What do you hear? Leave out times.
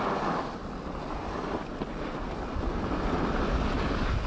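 Wind rushing over the microphone with the steady rolling noise of mountain bike tyres on snow and ice.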